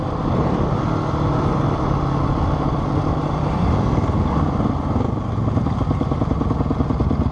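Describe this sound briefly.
Enduro motorcycle engine running at road speed, heard from on the bike with wind rush. Its pitch rises as it pulls through the gears.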